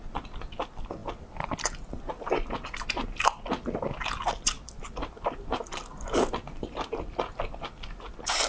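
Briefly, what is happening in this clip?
Close-miked chewing and biting of braised intestines, a run of wet, squishy mouth noises and small clicks.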